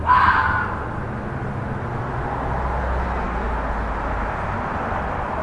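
A fox screams once, a single harsh call of about half a second shortly after the start, over a steady background hiss.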